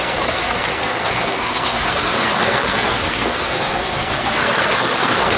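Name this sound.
running water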